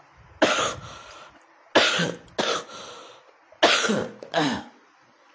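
A person coughing: five coughs in three bouts, one alone and then two pairs, with short pauses between.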